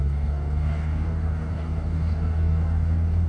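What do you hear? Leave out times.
Diesel engines of a Komatsu D51PX crawler bulldozer and a small dump truck running, the pitch rising and falling again and again as they rev under load, with a few sharp metal clanks.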